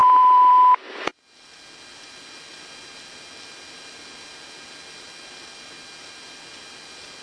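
Police radio channel: a burst of static, then a single loud steady beep lasting under a second, then the channel cuts off to a steady faint hiss.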